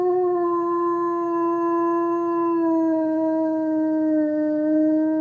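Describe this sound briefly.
German Shepherd dog howling in response to a passing siren.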